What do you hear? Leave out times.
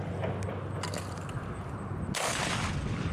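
Shotgun fired several times.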